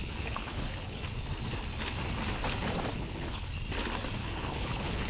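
Wind buffeting the microphone on a mountain bike riding downhill at speed, with tyre rumble on the trail and scattered rattling clicks from the bike over bumps.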